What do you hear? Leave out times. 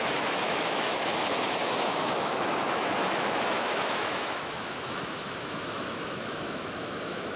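Ocean surf: a steady hiss of breaking and washing waves that swells and ebbs.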